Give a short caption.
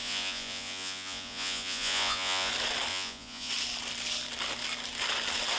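Crinkling and rustling with scattered clicks, like packaging being handled, over a steady low hum.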